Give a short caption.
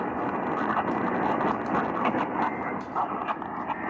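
Radio static from a distant station being received.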